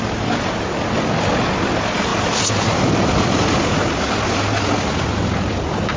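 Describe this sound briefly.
Wind buffeting the microphone over choppy harbour water.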